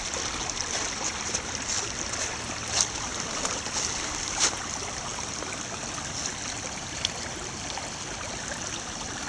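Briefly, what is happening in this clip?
Small snow-melt brook babbling over gravel.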